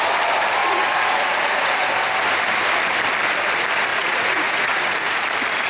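Sustained applause from a large crowd clapping in a big arena, loud and even throughout.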